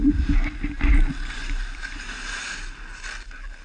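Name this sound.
skis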